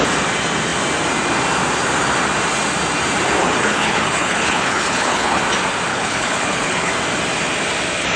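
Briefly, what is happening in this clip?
Steady jet aircraft engine noise across an airport apron.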